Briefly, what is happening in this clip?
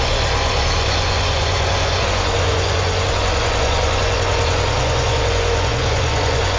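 Farmall 504 tractor's engine running steadily near idle.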